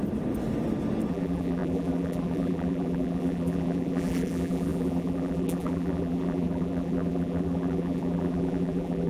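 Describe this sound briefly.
Airbus A320 cabin noise heard from a window seat over the wing: steady engine and airflow noise with a low hum on final approach.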